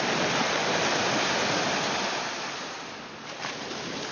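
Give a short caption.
Water rushing and churning against a rock wall after an underwater rock plug blast.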